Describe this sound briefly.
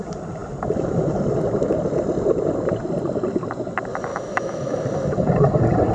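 Scuba diver breathing through a regulator underwater.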